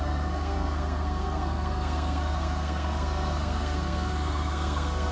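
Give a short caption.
Kubota DC-68G combine harvester running steadily while its grain auger unloads paddy. A constant deep diesel hum sits under several steady whining tones.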